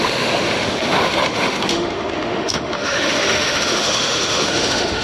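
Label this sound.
fishing reel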